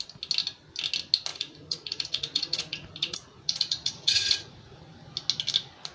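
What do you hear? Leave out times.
Mustard seeds spluttering and popping in hot oil in a kadai.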